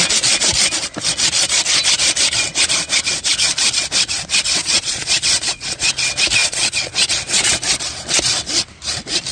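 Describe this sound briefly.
Wood being cut with a hand saw.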